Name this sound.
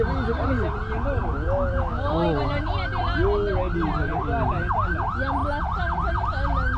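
siren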